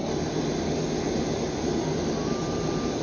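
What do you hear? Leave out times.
Soto Fusion Trek canister stove burner running steadily at full flame, heating a lidded pot of water to the boil.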